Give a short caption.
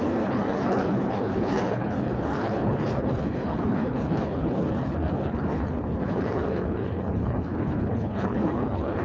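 Loud, steady jet noise from the Blue Angels' F/A-18 Super Hornets flying overhead.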